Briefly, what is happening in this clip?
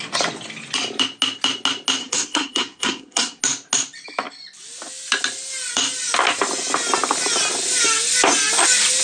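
Hand chisel cutting a round recess into a weathered wooden slab.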